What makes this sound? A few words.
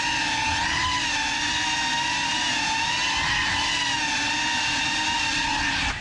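FPV drone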